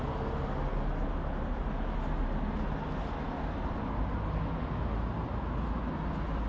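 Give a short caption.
Town street traffic: cars driving along the road.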